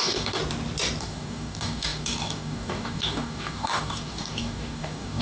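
A person chewing crab meat with the mouth close to the microphone: irregular wet smacks and sharp clicks of lips and tongue, the loudest about three and a half seconds in.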